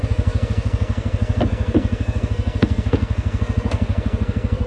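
ATV engine idling with a fast, even putter that holds steady and does not rev. A few light clicks sound over it.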